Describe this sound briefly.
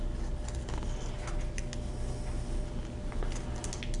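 Scissors snipping through a card pack's waxed-paper wrapper, with crinkling of the wrapper as it is handled.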